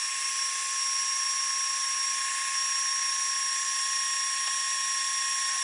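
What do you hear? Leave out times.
Electric stand mixer running, its motor whining steadily as the wire whisk beats egg whites with sugar into meringue in a stainless steel bowl.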